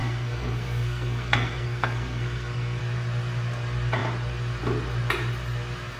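Hand tools clinking and tapping on the steel of an old Bobcat skid steer's hydraulic filter area: about six short, sharp metal clicks spread over a few seconds, over a steady low hum.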